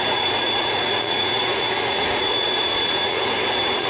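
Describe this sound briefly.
Built-in electric pump of an air mattress running steadily as it inflates the mattress: an even blowing whir with a thin high whine over it.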